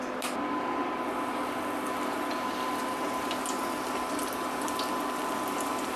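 Two battered chicken breasts just lowered into oil at about 350°F, deep-frying in a carbon-steel wok: a steady bubbling sizzle, with a faint steady hum beneath it. A single click comes about half a second in.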